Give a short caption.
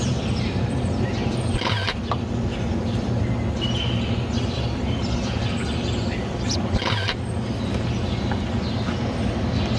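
Street ambience: a steady traffic hum with faint bird chirps.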